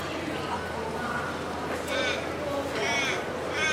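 A crow cawing three times in the second half, short harsh calls about a second apart, over faint distant voices.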